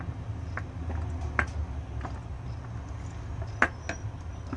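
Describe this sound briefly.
A person sipping a smoothie through a straw: scattered small mouth clicks and swallows.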